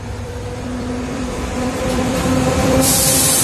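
ČD class 750 'Brejlovec' diesel locomotive approaching and drawing level, its engine hum growing steadily louder. A sudden loud hiss starts about three seconds in as it passes close.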